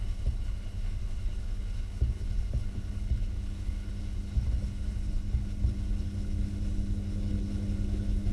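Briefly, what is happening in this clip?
Muffled underwater rumble with a steady low hum, as heard by a GoPro submerged in a large aquarium.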